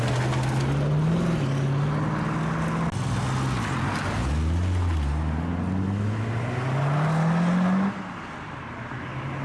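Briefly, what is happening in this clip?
Classic car engines pulling away.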